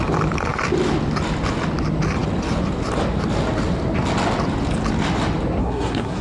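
Paper muffin liner crinkling and rustling as fingers pick at it, over steady room noise; the loudest crinkle comes about half a second in.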